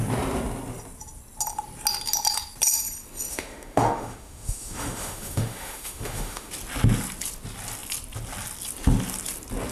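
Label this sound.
dough mixing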